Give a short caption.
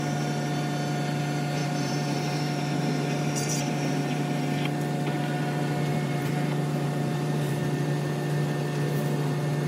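Petree automatic self-cleaning litter box's drum motor running with a steady low hum as the drum rotates through its cleaning cycle.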